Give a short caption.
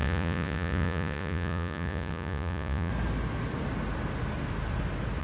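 Vintage tractors driving past on a road, their engines running.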